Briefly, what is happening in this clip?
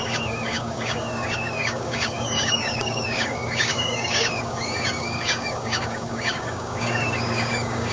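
Peregrine falcon chicks begging while being fed.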